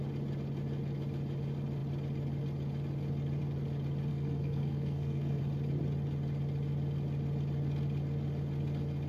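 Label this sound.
bus engine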